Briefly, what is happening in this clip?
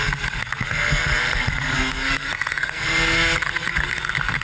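125cc two-stroke kart engine at racing speed, heard from the driver's helmet: its pitch climbs along the straights and drops as the driver lifts for corners.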